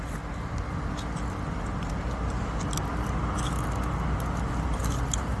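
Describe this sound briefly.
Steady low outdoor rumble, like distant traffic, with scattered light clicks and ticks throughout.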